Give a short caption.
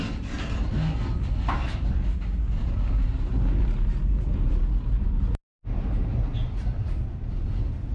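Steady low rumble of a moving passenger train heard from inside the carriage, with scattered clicks and knocks.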